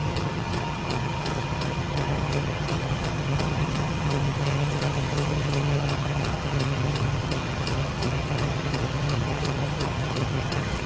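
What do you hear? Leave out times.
Vevor 8 kW diesel heater's fuel dosing pump ticking at a regular, even pace over the steady low hum of the running heater, as it starts up and gets going.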